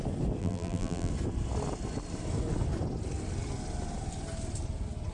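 A vehicle on the move: steady low rumbling noise of an engine and the road, with no break.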